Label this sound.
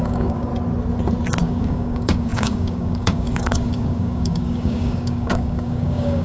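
hand tools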